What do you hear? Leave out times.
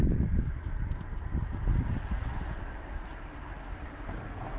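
A car drives past on the road.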